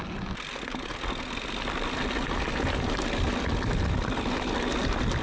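Motobecane HAL Boost Eagle mountain bike climbing a hill of loose rock: tyres crunching and the bike rattling and clicking over the stones, getting louder over the first few seconds.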